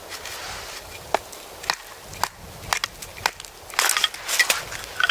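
A piece of firewood is split into kindling with a knife: five sharp wooden knocks about half a second apart as the blade is struck into the wood, then a run of cracking and splintering as the wood splits apart.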